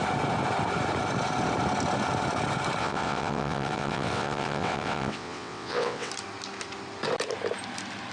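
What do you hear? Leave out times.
A bench drill press running steadily as its twist bit bores into a wooden block, throwing up chips.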